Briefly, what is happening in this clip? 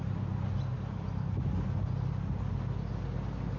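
Engines of motor cruisers running as they pass along the river.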